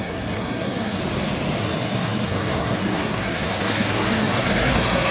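Road traffic at a busy city junction: a steady mix of engine and tyre noise that grows gradually louder.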